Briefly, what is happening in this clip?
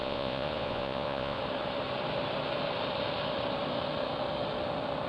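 Cruise boat's engine running steadily, heard from the deck.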